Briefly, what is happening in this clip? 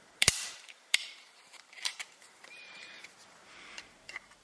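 Steel band-type piston ring compressor being fitted around a piston in an engine block's cylinder bore: sharp metal clicks.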